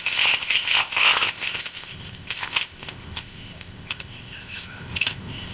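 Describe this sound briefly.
Yu-Gi-Oh trading cards being handled and flipped through, sliding and snapping against each other.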